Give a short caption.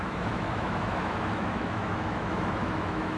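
Steady traffic noise: an even roar of passing vehicles.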